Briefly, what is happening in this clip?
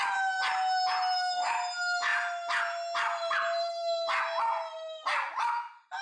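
Small dog howling and yipping while a person howls along: two long howls, each sliding slowly down in pitch.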